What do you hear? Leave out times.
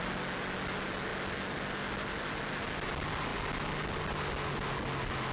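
Subaru Impreza WRX's turbocharged flat-four engine running at speed on track, its note drifting slowly up and down under a heavy, steady rush of wind and road noise on the car-mounted camera's microphone.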